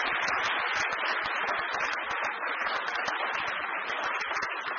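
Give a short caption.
Audience applauding.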